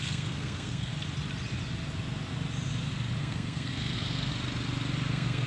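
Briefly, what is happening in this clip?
Steady outdoor background noise with a continuous low hum.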